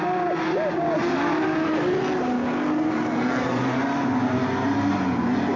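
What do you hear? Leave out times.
Engines of several speedway modified sedans racing on a dirt oval, revving up and down, with several engine notes overlapping.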